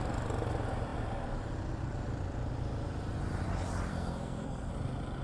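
Motorcycle engine running steadily, with road and traffic noise around it. A brief hiss swells about three and a half seconds in.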